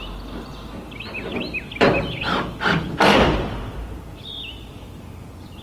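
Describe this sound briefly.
Power driver running screws through corrugated metal roofing in several short bursts.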